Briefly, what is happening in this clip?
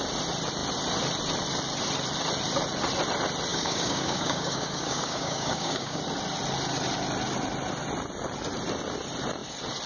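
Small go-kart engines running as the karts drive round a track, heard from aboard one kart, the engine note wavering a little with the throttle under a steady rushing noise.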